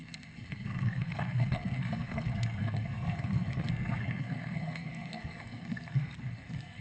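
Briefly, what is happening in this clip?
Diver breathing underwater through a Third Lung hookah regulator.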